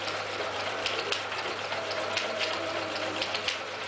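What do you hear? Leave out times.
Long-arm zigzag sail-making sewing machine running steadily as sail cloth is fed through it: a constant motor hum under a rapid clatter of needle strokes.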